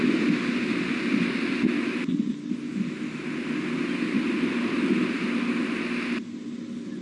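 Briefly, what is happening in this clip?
Juvenile ospreys food-calling (begging for food).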